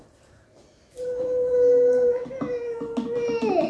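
A child's voice holding one long, steady note, starting about a second in and dropping in pitch at the end, with another child's voice breaking in over it.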